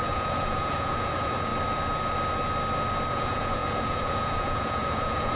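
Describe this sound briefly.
Steady background hiss with a constant high-pitched whine under it: the noise floor of a headset-microphone webcam recording, with no other sound.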